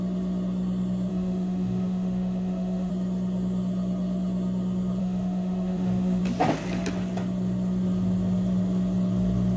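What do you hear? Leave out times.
Industrial lockstitch sewing machine (Juki DDL) with its motor humming steadily.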